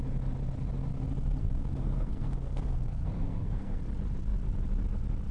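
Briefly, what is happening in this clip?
Car driving, heard from inside the cabin: loud, steady engine and road rumble.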